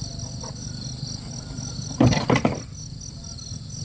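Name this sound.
insects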